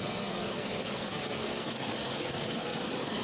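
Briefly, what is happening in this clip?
An engine idling steadily.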